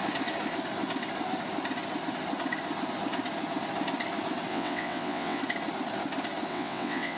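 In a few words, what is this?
arc welder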